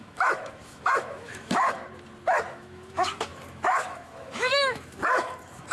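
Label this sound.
dog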